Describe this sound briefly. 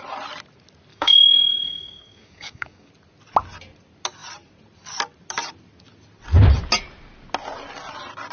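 Metal spoon stirring a thick eggplant-and-kashk mash in a metal pot: soft plops of the mash, with the spoon clinking and scraping against the pot.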